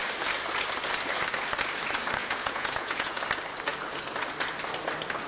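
A group of people applauding, a dense steady patter of hand claps that dies away near the end.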